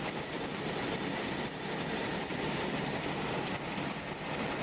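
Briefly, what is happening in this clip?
1960 Massey Ferguson Super 92 combine running, its Dodge 265 flathead straight-six engine humming steadily under the clatter of its belts, pulleys and shaker mechanism.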